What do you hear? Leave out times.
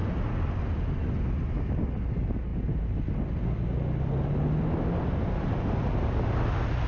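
Alfa Romeo Spider driving on the road, its engine running low under heavy steady wind noise on the microphone.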